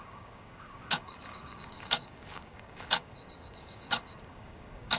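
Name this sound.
clock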